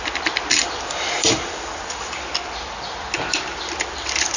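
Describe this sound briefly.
Metal clicks and light taps of a lock-pick tool being handled and fitted into a Cisa Astral euro cylinder.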